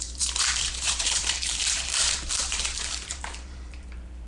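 Clear plastic wrapping of a trading-card pack crinkling and crackling as it is pulled open by hand, in a run of short crackles that dies down after about three and a half seconds. A steady low hum lies underneath.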